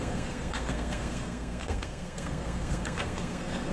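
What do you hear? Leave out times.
Scattered light clicks and taps of a plastic Masterlise Gogeta figure being handled and turned at the waist, over a low steady hum.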